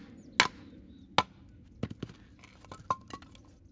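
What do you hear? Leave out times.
Hatchet splitting firewood logs into kindling.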